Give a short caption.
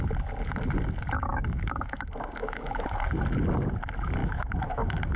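Muffled underwater rumble and gurgling of water moving around a camera in a waterproof housing.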